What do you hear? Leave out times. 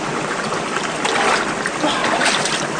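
Shallow rocky stream trickling steadily, with scattered splashes and sloshes as hands and bare feet move through the water.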